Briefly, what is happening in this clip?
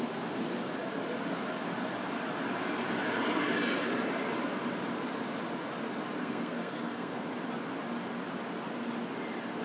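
N700-series Shinkansen 'Sakura' pulling into a station alongside the platform.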